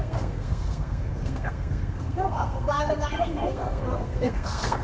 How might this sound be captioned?
Soundscapes > Urban
Chợ Mương Trâu Sáng - Market Morning
Sound in market Chợ Mương Trâu in morning. Record use iPhone 7 Plus 2024.11.27 06:24
sell, market, crowd, people